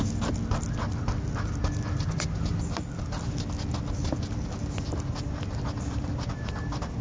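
Crayon strokes scratching and tapping on a coloring-book page, close to a microphone lying on the paper, with irregular clicks and one sharp click a little before halfway. A steady low rumble runs underneath.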